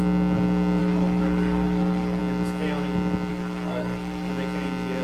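Loud, steady electrical mains hum in the sound system, a stack of fixed tones, with faint speech underneath.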